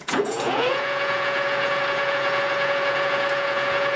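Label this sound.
lathe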